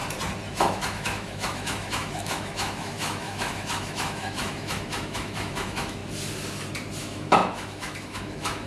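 Kitchen knife finely chopping rosemary leaves on a wooden cutting board: a run of quick, light taps, several a second, with a louder knock about half a second in and another late on.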